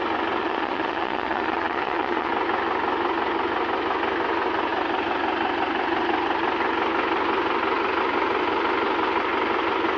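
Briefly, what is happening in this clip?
Mahindra 595 DI tractor's four-cylinder diesel engine idling steadily, with a diesel knock.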